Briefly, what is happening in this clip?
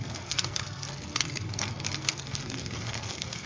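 Open wood fire crackling under banana-leaf parcels grilling on tiles, with scattered sharp pops.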